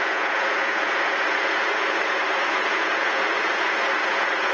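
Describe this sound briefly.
Steady drone of the Diamond DA42-VI's twin turbodiesel engines heard inside the cockpit: a rushing noise with a hum of several steady tones.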